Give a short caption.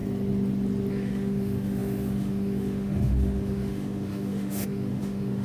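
Steady low electrical or motor hum made of several held pitches.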